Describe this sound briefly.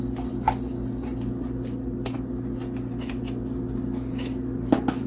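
Silicone spatula scooping diced tomatoes out of a plastic container into a pan of cheese sauce and stirring: a few light taps and clicks of the spatula against container and pan, over a steady low hum.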